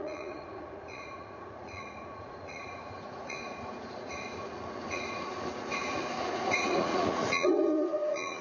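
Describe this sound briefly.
New Jersey Transit push-pull train arriving, led by a Comet cab car.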